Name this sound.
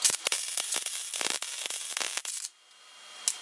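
welder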